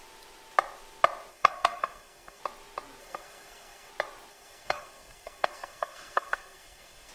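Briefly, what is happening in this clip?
Knife knocking against a cutting board as a coconut pot bake is cut, in irregular sharp taps that come in small clusters.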